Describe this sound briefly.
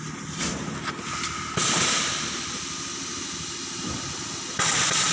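Pneumatic two-head piston paste filling machine cycling.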